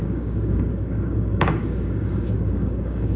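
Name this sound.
bread knife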